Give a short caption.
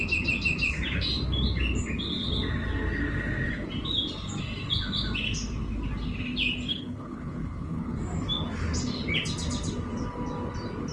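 Small songbirds singing: rapid trills, repeated chirps and held whistled notes.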